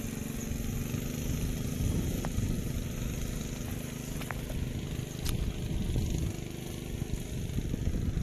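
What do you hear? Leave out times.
Honda GX120 single-cylinder four-stroke engine of a walk-behind rice transplanter running steadily, with wind buffeting the microphone.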